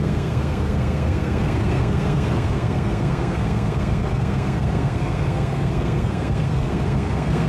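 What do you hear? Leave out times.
Light aircraft's piston engine and propeller running steadily at cruise, heard from inside the cabin.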